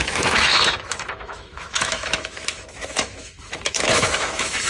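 Paper protective wrapping rustling and crinkling as it is unfolded and pulled off a new laptop, with scattered light taps and clicks. The rustling is loudest in the first second and again near the end.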